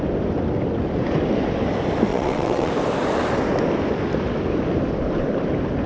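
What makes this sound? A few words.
waves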